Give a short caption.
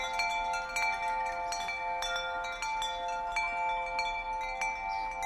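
Wind chimes tinkling.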